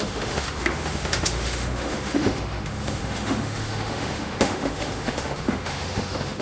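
A silicone lid being stretched and smoothed over the rim of a stainless steel pan: faint rubbing with a few light taps and clicks, over a steady low hum.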